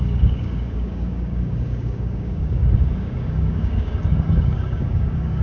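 Learjet 60XR's Pratt & Whitney Canada PW305A turbofans running: a low, uneven rumble with a faint high whine that comes and goes.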